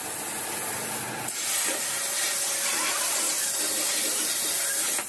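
CNC plasma cutting torch on a gantry table. It starts about a second in with a click, hisses steadily as it cuts through the steel sheet, then cuts off abruptly near the end.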